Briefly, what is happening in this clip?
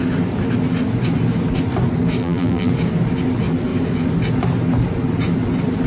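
Handwriting on paper on a clipboard: the writing tip scratching faintly and steadily across the sheet.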